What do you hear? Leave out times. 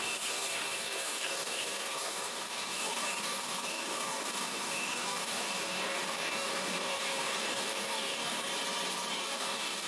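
Tractor-mounted hydraulic stump auger boring into a tree stump, grinding the wood into chips, over a steady machine whine. The sound shifts abruptly a few times.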